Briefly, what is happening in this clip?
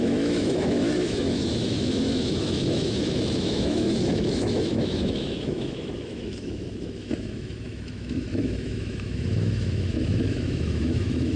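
Off-road motorcycle engine running under varying throttle on a rough dirt trail.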